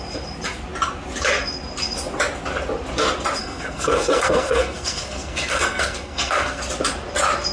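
Plastic ball-track tower toy knocking and rattling as a kitten bats the balls around its tracks: scattered clicks, with a quick run of about five knocks around the middle.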